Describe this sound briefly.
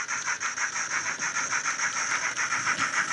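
Sonic Models A5 (GCR 9N) OO-gauge tank engine's ESU LokSound 5 decoder playing steam exhaust beats through a small tablet speaker, as the model runs past.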